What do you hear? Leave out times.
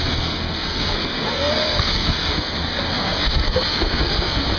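Sea water rushing and splashing along a moving boat's bow, a steady noise with a low rumble beneath.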